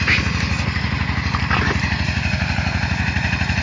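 A small engine running steadily at an even, fast beat, with a couple of faint knocks over it.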